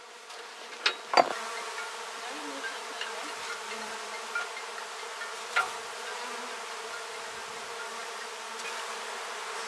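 A honeybee swarm buzzing in the air around the beekeepers: a dense, steady hum of many bees. There are a few sharp knocks, the loudest about a second in and another about five and a half seconds in.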